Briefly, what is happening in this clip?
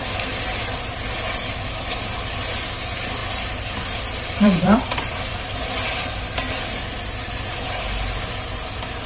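Chicken pieces and almonds sizzling as they brown in hot oil in a pot, stirred with a wooden spoon: a steady frying hiss.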